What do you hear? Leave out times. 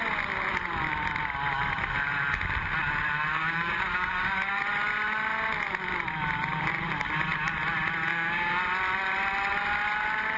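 Iame X30 125 cc single-cylinder two-stroke kart engines at racing speed, heard onboard, the revs falling sharply into corners and climbing again on the straights several times.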